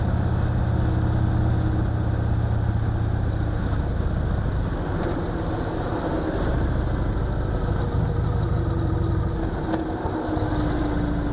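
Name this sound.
motorcycle engine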